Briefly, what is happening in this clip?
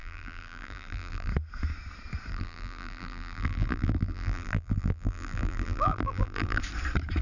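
Sleds sliding fast down a snowy hill: a continuous scraping rumble of runners and plastic on snow, with knocks over bumps and wind on the microphone.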